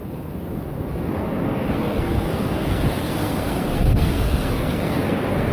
Inverno - Paradela, Salto de Castro Mapa Sonoro do rio Douro Winter soundscape in Paradela, Portugal Douro River Sound Map